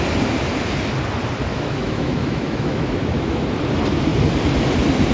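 Sea wind buffeting the phone's microphone in an uneven low rumble, with sea surf washing behind it.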